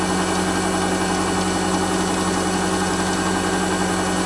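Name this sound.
washing machine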